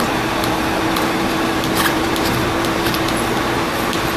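Fingertips pressing and rubbing a plastic screen protector on a phone screen to work out air bubbles, with a few faint scattered clicks, over a steady low hum.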